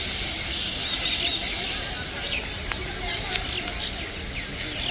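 Birds chirping in short, quick calls over steady low background noise, with faint distant voices.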